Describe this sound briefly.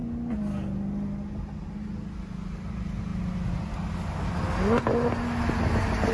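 Car engine pulling under acceleration, heard from inside a moving car over road rumble.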